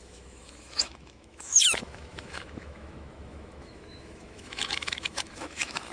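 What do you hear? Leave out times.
Small plastic objects crushed under a car tyre.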